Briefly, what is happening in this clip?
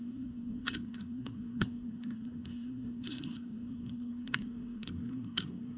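Plastic LEGO bricks clicking and snapping together as pieces are handled and sorted.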